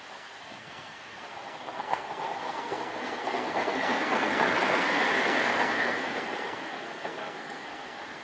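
Electric locomotive running through at speed. It grows louder, passes at its loudest about four and a half to five and a half seconds in, then fades, with a steady high whine over the rumble.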